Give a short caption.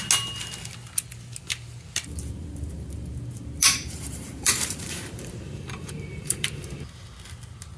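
Click-type torque wrench set to 90 Nm breaking over with sharp metallic clicks as the flywheel bolts reach torque, about eight clicks, mostly in pairs, some leaving a short ring.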